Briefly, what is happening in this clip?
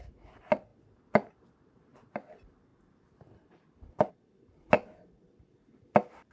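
Chef's knife dicing onion, carrot and apple on a wooden cutting board: irregular sharp knocks of the blade on the board, some of them quick runs of chops.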